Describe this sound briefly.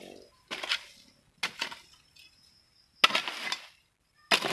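Hand hoe chopping repeatedly into soil, dry fronds and rubbish, giving irregular sharp strikes and scraping crunches.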